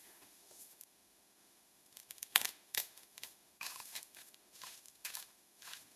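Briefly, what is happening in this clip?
Close-up eating sounds: Green Takis rolled tortilla chips and green ramen noodles being crunched and chewed.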